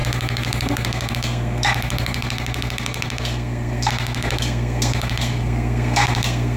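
Electric mole-removal pen sparking against the skin in rapid clicking runs of about a dozen clicks a second. Two long runs come first, then several short bursts as the tip is touched on and off the mole. A steady low hum runs underneath.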